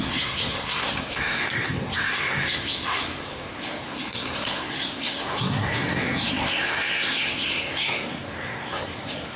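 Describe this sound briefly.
Garden birds chirping and trilling.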